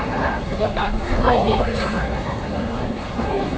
清水市場, New Taipei City - Walking through the traditional market
Walking through the traditional market, Very narrow alley